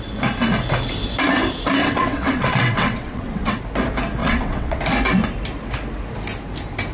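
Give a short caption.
Aluminium pressure cooker being handled on a gas stove burner, its lid and long handles worked into place.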